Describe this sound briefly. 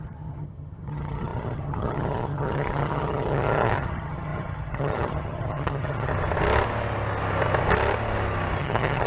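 The small engines of a souped-up riding lawn mower and a 90cc Honda ATV at full throttle, rising in pitch and growing louder as they race closer.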